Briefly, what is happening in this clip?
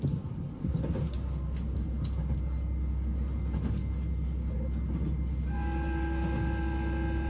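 Inside a KTR8000-series diesel railcar under way: wheels clicking over rail joints.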